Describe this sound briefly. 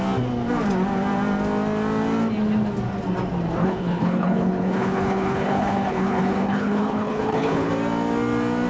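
Rally car engine heard from inside the cabin at full stage pace.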